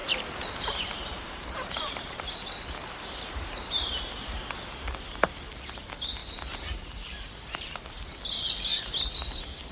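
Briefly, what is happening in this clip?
Small birds chirping and twittering on and off, over a low steady background rumble, with a few faint clicks.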